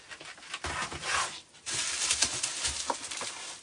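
Bubble wrap and packaging rustling and crinkling as hands dig through a cardboard box of fireworks, with a light knock about three seconds in.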